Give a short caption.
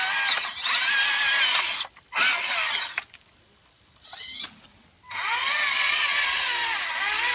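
Electric motor and gears of a scale RC crawler truck whining in short throttle bursts, the pitch rising and falling.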